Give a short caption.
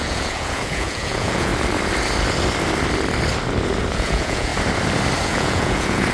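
Wind buffeting the microphone over the steady wash of sea waves on the shore.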